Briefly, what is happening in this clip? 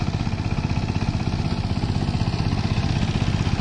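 Two-wheel power tiller's single-cylinder diesel engine chugging with a fast, even beat as the tiller is driven along, getting louder as it comes closer.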